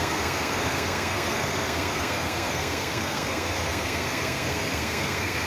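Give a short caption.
Heavy rain pouring down steadily, a dense even hiss that neither builds nor breaks.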